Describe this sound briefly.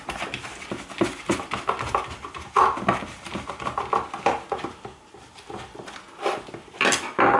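Screwdriver undoing screws in an electric shower's plastic casing, with a busy run of small clicks, taps and scrapes from handling plastic parts and metal screws.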